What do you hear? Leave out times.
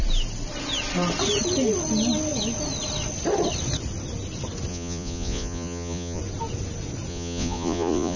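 Chickens clucking.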